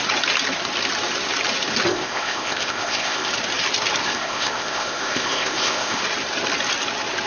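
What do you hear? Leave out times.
Hatchling tortoises crawling over dry leaf-litter bedding: a steady dry crackle and rustle with scattered sharper clicks of shells and claws on the leaves.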